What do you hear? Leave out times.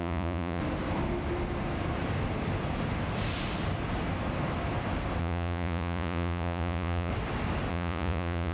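A DD51 diesel-hydraulic locomotive hauling blue passenger coaches slowly into a station platform: a steady loud rumble of the running diesel engine and wheels rolling over the rails.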